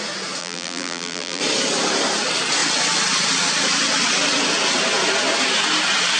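Engine noise of a motor vehicle running nearby, a steady hum that grows louder over the first couple of seconds and holds.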